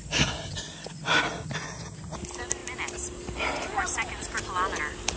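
A runner breathing hard and panting, with heavy breaths about once a second, at the end of an all-out sprint.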